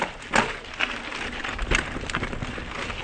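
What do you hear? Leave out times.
Mountain bike rolling fast down a dirt singletrack strewn with dry leaves: a steady crunching rush of the tyres, broken by frequent sharp clicks and rattles from the bike.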